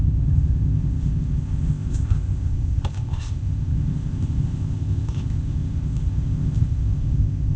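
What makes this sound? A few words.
rumble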